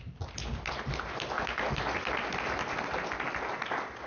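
Audience applauding, a dense patter of hand claps that starts about half a second in.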